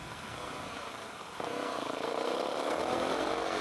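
Husqvarna 701's single-cylinder engine with a Remus aftermarket exhaust accelerating, heard muffled. Starting about one and a half seconds in, the engine note climbs in pitch and gets louder, then drops away just before the end.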